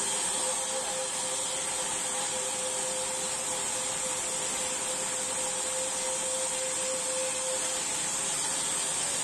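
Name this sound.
band saw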